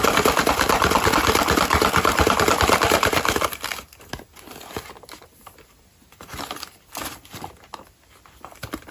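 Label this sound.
cardboard box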